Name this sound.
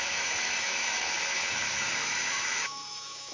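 power tool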